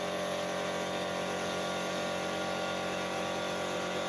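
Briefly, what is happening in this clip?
Air compressor running steadily under the hiss of a compressed-air paint spray gun spraying a door.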